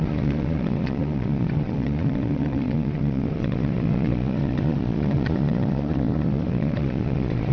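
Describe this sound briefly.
Engine of an off-road vehicle running steadily under light load as it drives a rough dirt track, heard from inside the cab as a constant low hum, with a few faint clicks and rattles.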